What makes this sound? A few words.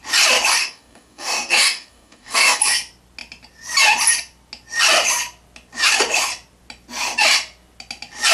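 file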